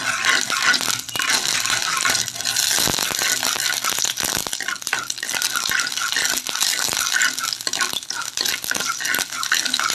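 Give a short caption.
Fenugreek seeds sizzling in a little hot oil in a clay pot, with many small crackles, while a wooden spoon stirs them and scrapes the pot.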